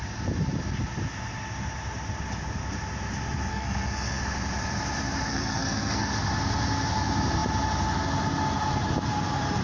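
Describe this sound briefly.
Freightliner Class 66 diesel locomotive, a two-stroke V12, approaching with a container train.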